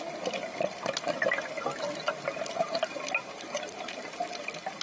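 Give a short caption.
Scuba diver breathing underwater through a regulator.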